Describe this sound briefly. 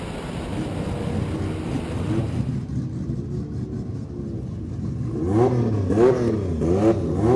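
Porsche 956 twin-turbocharged flat-six race engine heard on board, pulling hard up the hill with its pitch climbing and dropping at each gear change and lift.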